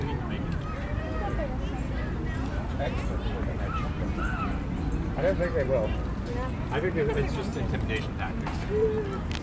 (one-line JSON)
{"title": "Hollister Ave, Santa Barbara, CA, USA - Walk Through the Pumpkin Patch", "date": "2019-10-21 20:30:00", "description": "This is a walk through the Lane Farms Pumpkin Patch on a Monday night in October. I walked through a petting zoo and around the farm on a semi-crowded night with a mixture of people of all different ages.", "latitude": "34.43", "longitude": "-119.80", "altitude": "18", "timezone": "America/Los_Angeles"}